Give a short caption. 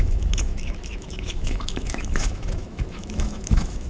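A kitten chewing and biting sausages held on a skewer in front of a foam-covered microphone.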